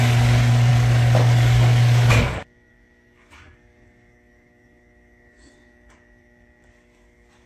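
Genie garage door opener's motor and drive running with a loud, steady hum, now working on a freshly replaced run capacitor; the sound cuts off abruptly about two and a half seconds in. After that, near silence with a few faint clicks.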